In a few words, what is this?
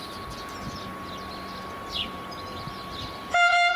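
train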